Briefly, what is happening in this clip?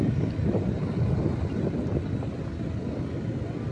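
Vehicle driving along a dirt road: a steady low rumble of the ride, with wind buffeting the microphone.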